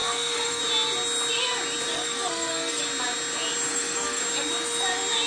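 Small handheld rotary drill with a diamond bit running steadily: an even, unbroken motor whine over a hiss.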